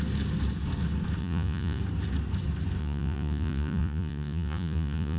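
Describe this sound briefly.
Dodge Neon race car's four-cylinder engine running hard at speed, heard from on board with road and wind noise.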